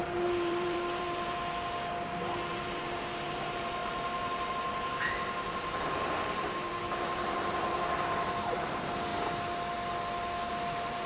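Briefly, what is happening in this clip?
Multicam 304 M Series CNC router's spindle running as it cuts a sheet: a steady high whine over the hiss of the bit cutting. Several steady tones within it drop out and come back now and then.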